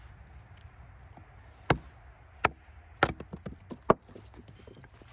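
Fiskars hatchet chopping and splitting small pieces of dry, seasoned wood on a chopping block: five sharp wooden strikes, the last the loudest, with a quick run of lighter knocks after the fourth.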